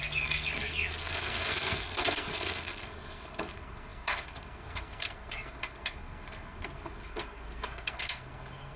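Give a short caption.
Handling noise.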